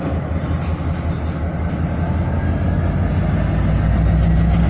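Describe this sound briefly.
Diesel locomotive engine running as it pulls a string of loaded centerbeam flatcars, with scattered clanks and clicks from the cars and a steady high wheel squeal.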